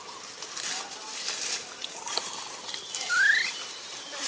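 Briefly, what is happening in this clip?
Dry leaf litter crackling and rustling under a baby monkey's hands and feet as it walks across the ground.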